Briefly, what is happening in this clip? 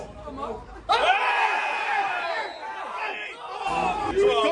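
Football crowd at a match: scattered voices.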